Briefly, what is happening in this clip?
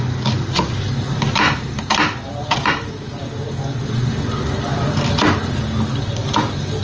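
Kitchen knife slicing shallots on a wooden chopping board.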